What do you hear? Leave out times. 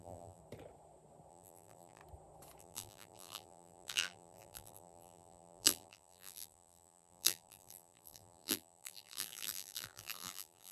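Glossy slime being squeezed out of plastic bottles and kneaded by hand: sticky clicks, pops and squelches.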